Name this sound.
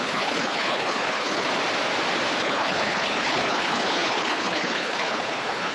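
stream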